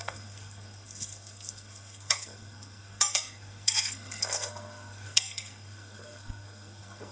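A metal spoon scraping and clinking against a glass dish and a stainless steel mixing bowl, as cooked buckwheat is spooned onto minced chicken: a series of short, faint scrapes about a second apart.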